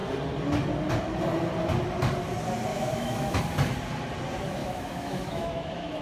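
Nankai 2000 series electric train pulling out and gathering speed, its GTO-VVVF inverter traction motors whining in slowly rising tones over a low rumble, with repeated sharp clacks as the wheels pass over rail joints. The sound eases off over the last couple of seconds as the train draws away.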